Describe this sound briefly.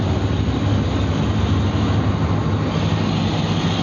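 Heavy container truck's diesel engine running loudly and steadily as the tractor unit pulls a shipping-container semi-trailer past.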